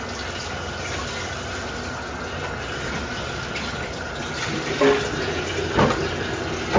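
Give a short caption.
Kitchen sink tap running in a steady hiss.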